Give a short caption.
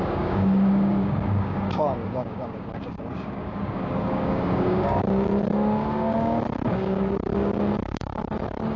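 Porsche 911 GT3 RS (991.2) naturally aspirated flat-six heard from inside the cabin while driving hard.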